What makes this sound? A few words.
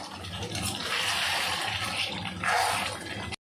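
sizzling gravy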